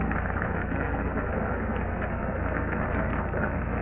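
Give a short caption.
Pechay in coconut-milk sauce simmering in a stainless-steel pot over a gas burner: a steady hiss of bubbling and flame with faint scattered crackles.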